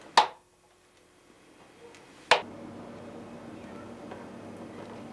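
Two sharp knocks about two seconds apart on an old camcorder home-movie soundtrack. After the second comes a steady tape hiss with a faint hum.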